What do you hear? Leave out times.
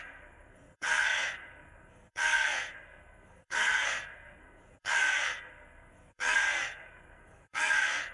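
A crow cawing.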